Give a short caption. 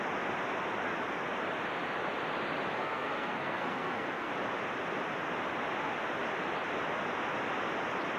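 Whitewater rapids rushing steadily, a continuous dense hiss of churning water.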